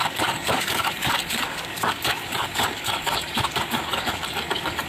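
Chef's knife chopping spring onions on a wooden cutting board: a quick, steady run of taps, several a second, as the blade cuts through the stalks and strikes the board.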